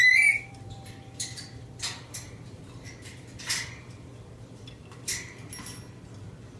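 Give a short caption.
Rose-breasted cockatoo (galah) squawking: a quick string of short, rising calls.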